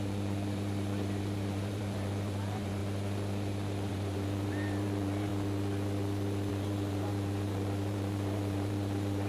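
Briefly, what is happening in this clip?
Steady drone of a propeller jump plane's engines heard from inside the cabin: a constant, even low hum with no change in pitch or level.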